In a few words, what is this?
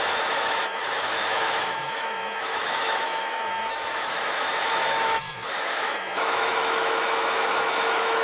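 router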